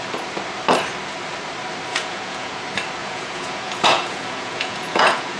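Wooden rolling pin knocking on a granite countertop while tortilla dough is rolled out and turned: a handful of sharp knocks, about one a second, the two loudest in the second half as the pin is set down on the stone.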